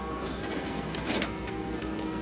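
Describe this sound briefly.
Excavator diesel engine and hydraulics running under load, heard from inside the cab, with a hydraulic whine that rises and falls several times. Repeated sharp knocks and scrapes come from the bucket digging soil in the trench.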